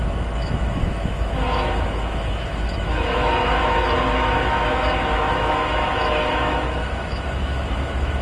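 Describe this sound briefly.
Union Pacific GE ES44AC locomotive's air horn.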